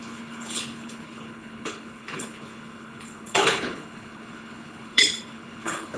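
Mop and plastic mop bucket being handled: a half-second clatter about three and a half seconds in and a sharp, ringing metallic clink about five seconds in, with a few lighter knocks, over a steady low hum.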